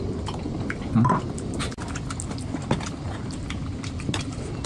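Eating sounds: a metal spoon and chopsticks clicking and scraping against a metal baking tray as cottage pie is scooped out, with one brief louder sound about a second in.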